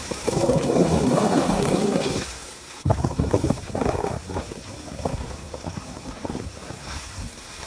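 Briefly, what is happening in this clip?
Wind buffeting the microphone and the scraping hiss of edges sliding over packed snow during a run down a ski slope. It comes in loud surges several times.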